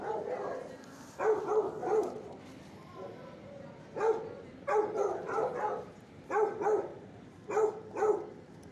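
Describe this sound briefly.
A dog barking in repeated bursts of a few short barks.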